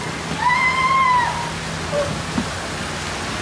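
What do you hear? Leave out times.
Water rushing steadily out of a water slide's tube and down its splash-down runout.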